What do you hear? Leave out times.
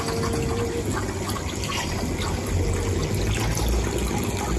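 Water trickling and splashing steadily, as from a small running-water feature in a model nativity scene, with a few faint held tones in the background.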